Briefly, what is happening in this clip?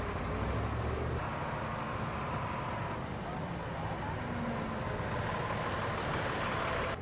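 Vehicle engines and tyres on the road as vehicles drive slowly past.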